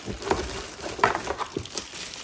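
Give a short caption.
Plastic packaging bags crinkling and rustling as bagged parts are handled and lifted out of a molded pulp tray.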